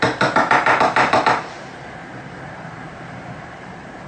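A quick run of about ten light, sharp taps on a hard object in under a second and a half, each with a short ring, then nothing. The tapping comes while handling makeup during loose-pigment eyeshadow application.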